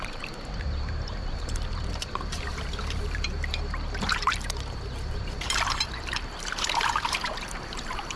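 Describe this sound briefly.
Water trickling and running steadily, with intermittent short scrapes and splashes from fish being cleaned by hand.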